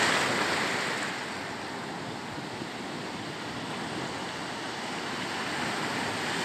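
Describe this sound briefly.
Ocean surf breaking close by and washing over the shore as a continuous rush of foaming water.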